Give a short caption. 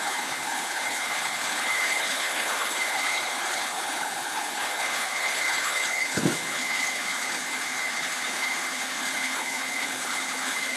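Hot-air heat gun blowing steadily, with a thin high whine from its fan motor, heating vinyl wrap film.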